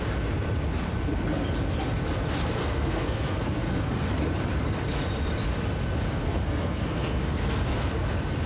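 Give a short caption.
Freight train's container wagons rolling steadily past at a level crossing: a continuous low rumble with wheels clattering on the rails. A thin steady high tone runs under it.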